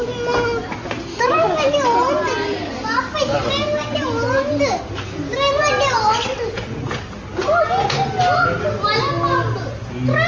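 Children's voices chattering and calling out, high-pitched and continuous.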